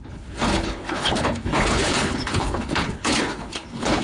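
Sheet-metal panel being handled and knocked into place: a run of clattering metal knocks and scrapes starting about half a second in.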